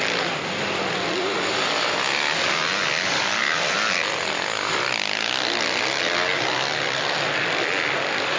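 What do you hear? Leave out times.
Several motocross motorcycle engines running at once, their pitch wavering up and down as the bikes rev and shift around the track.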